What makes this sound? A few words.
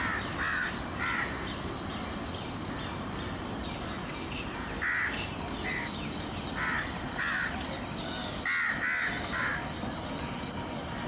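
bird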